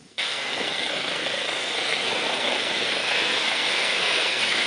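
Airbus H135 air-ambulance helicopter hovering low: loud, steady rotor and turbine noise with a high whine that sags slightly in pitch near the end. It cuts in abruptly about half a second in, after faint rustling of grass.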